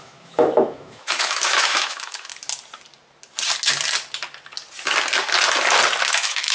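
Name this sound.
plastic bag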